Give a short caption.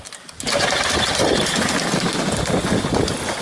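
Voices outdoors with a steady background noise, broken by several abrupt short silences where the recording cuts.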